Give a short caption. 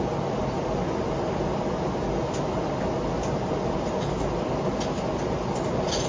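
Steady low cabin roar of a Boeing 777-300ER airliner in flight, with a few faint short clicks scattered through it.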